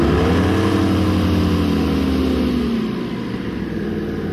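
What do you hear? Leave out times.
Airboat's 383 big-block Chevy V8 and propeller running loud, the revs swelling and falling several times as the throttle is worked.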